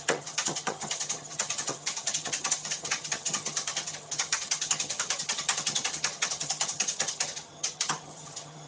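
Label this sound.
sieve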